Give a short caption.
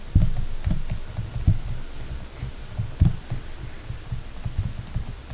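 Stylus writing on a tablet.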